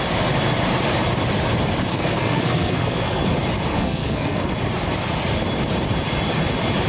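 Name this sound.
aircraft engine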